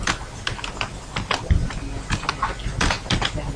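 Computer keyboard typing: irregular, fairly soft keystrokes, with a quick run of louder ones a little over two and a half seconds in.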